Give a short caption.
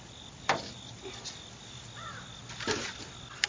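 A few faint, sharp knocks and scrapes from crumbled foam and debris being handled inside an aluminium jon boat's hull compartment, over a steady high insect drone.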